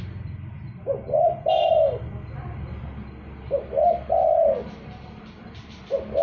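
Spotted dove cooing: three phrases about two and a half seconds apart, each two short notes followed by a longer drawn-out coo. A brief high chirp sounds about one and a half seconds in.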